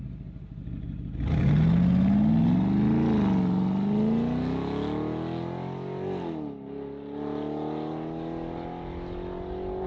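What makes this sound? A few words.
car exhaust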